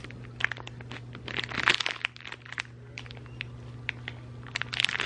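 Clear plastic poly bag crinkling as it is handled, in scattered crackles that come in small bursts, busiest around one and a half seconds in and again about four and a half seconds in.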